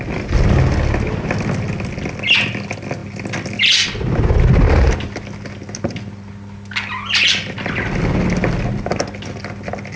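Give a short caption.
Pet budgerigars chirping and squawking in short, scattered calls while they bathe, over the faint steady trickle of water running from a shower spout into a plastic bird bath, with a few dull thumps.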